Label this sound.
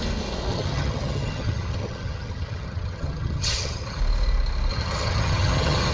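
truck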